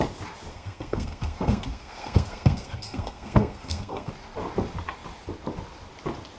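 A Belgian Malinois moving about with an action camera strapped to its back: irregular thumps, knocks and rubbing of the harness and camera mount against the dog's body, a few a second, with no steady rhythm.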